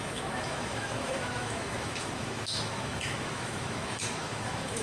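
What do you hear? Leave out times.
Wet eating sounds of chicken curry and rice eaten by hand: a handful of sharp, irregular mouth and finger smacks and clicks over faint chewing.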